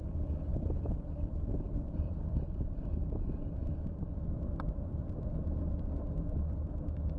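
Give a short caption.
Steady low rumble of wind buffeting a handlebar-mounted bike camera's microphone together with tyre noise on damp asphalt as the bicycle rides along.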